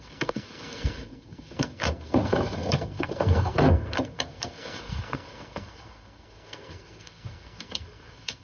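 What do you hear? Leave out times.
Wooden cupboard doors and drawers in a motorhome's kitchen units being opened and shut one after another.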